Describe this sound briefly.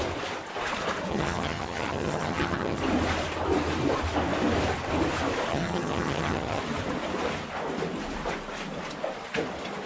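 Footsteps sloshing and splashing through shallow water in a mine tunnel, a continuous irregular splashing with no steady rhythm.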